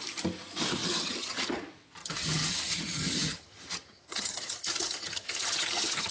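Plastic packaging crinkling and rustling, with light clicks and taps, as hands move the plastic-bagged CB radio and microphone in their cardboard tray. It comes in irregular bursts with short pauses.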